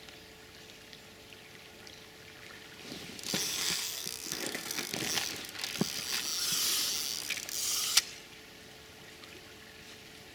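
Baitrunner reel's ratchet running as a fish pulls line off the bottom rod in a run (a bite). It starts about two and a half seconds in, lasts about five seconds and cuts off suddenly.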